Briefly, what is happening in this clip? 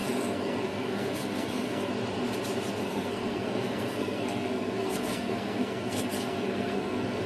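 Kitchen knife dicing an onion on a wooden cutting board.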